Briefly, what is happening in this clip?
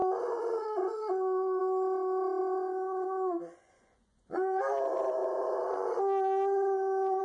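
A large dog howling in long, siren-like howls held at a steady pitch.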